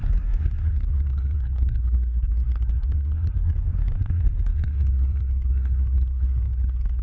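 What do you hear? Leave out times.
Enduro motorcycle riding along at speed: a steady, deep rumble, with the engine's pitch rising and falling a few times as the rider changes speed through the bends.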